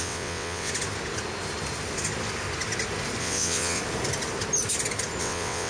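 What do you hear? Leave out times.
Hummingbirds at feeders: the buzzing hum of their wings, with many short, high chips and squeaks scattered throughout.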